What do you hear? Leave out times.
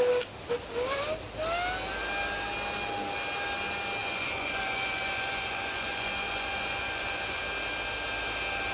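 Water-driven 3D-printed bearing cleaner whining as a jet from a garden hose nozzle spins it and its greased bearings, over the hiss of the spray.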